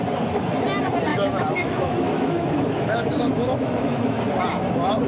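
Speech: a man talking into the microphones, over steady background crowd noise.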